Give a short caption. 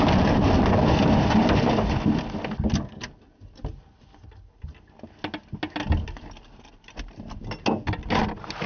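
Single-engine light plane's piston engine running steadily at high power.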